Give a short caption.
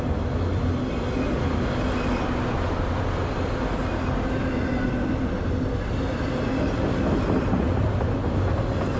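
Autorack freight cars rolling past close by, a loud steady rumble of steel wheels on rail with a few faint drawn-out tones over it.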